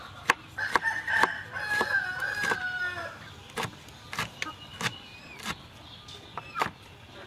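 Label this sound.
rooster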